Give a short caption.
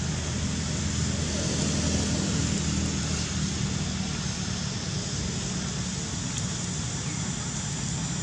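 Steady background noise: a low hum under an even hiss, with no distinct event standing out.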